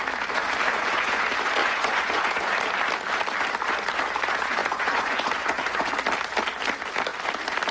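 An audience applauding steadily: many people clapping at once.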